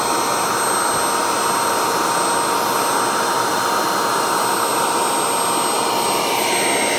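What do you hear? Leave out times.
Dyson DC07 vacuum cleaner running: a steady motor whine over rushing air.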